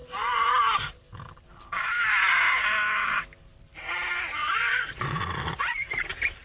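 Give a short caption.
Tasmanian devils screeching and growling as a male and female wrestle in the den during mating.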